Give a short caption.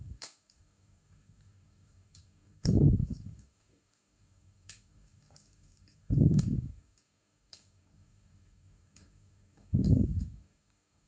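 Light metallic clicks and ticks of a lock pick working the pins of an ASSA Ruko Combi Plus high-security cylinder.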